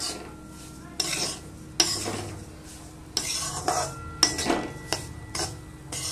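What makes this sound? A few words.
spatula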